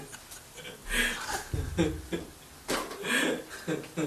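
A woman chuckling and giggling in short bursts, with breathy laughs between them.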